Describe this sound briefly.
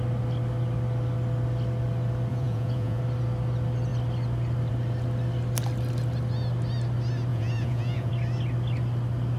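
A steady low hum runs throughout.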